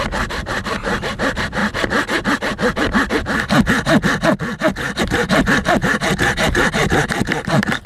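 Fiskars folding hand saw cutting through a tree trunk, fast, even strokes several a second. The strokes falter about eight seconds in, and a few loud sharp cracks near the end mark the sawn-off top breaking away.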